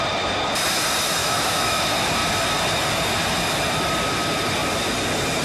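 F-35B Lightning II's F135 turbofan running at low power while the jet taxis: a steady rushing hiss with a thin high whine in it. The hiss turns brighter and sharper about a second in.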